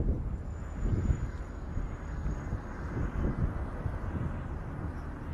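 Distant highway traffic, a steady wash of truck and tyre noise, with wind gusting on the microphone.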